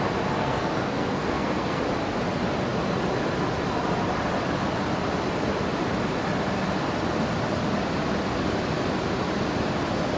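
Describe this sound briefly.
Steady rushing noise with a low hum from parked electric Zentralbahn trains standing under the station hall, their ventilation and air-conditioning running.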